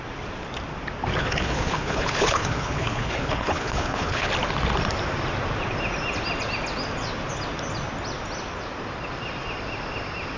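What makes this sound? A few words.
songbird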